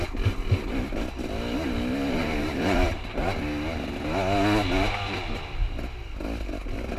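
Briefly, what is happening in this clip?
Hard-enduro motorcycle's two-stroke engine revving up and down hard as it is ridden over rough, rocky trail. Short knocks and rattles come from the bike striking and bouncing over rocks.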